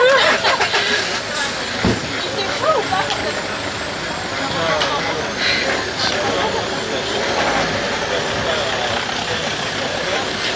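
Stationary bike trainers whirring steadily as several riders pedal, under background chatter, with a louder voice or laugh just after the start.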